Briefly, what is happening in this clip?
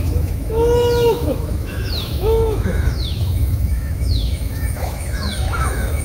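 Birds calling.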